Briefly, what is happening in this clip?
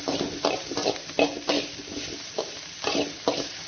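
Sliced onions sizzling as they fry in a metal pan, with a spatula stirring and scraping against the pan in many quick, irregular strokes over a steady hiss.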